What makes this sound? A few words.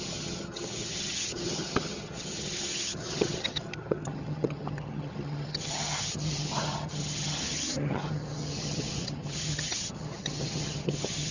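rasping noise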